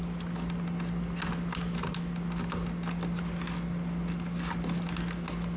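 Plastic electrical connectors being lined up and handled by hand: scattered light clicks and taps, a few at a time and irregular, over a steady low hum.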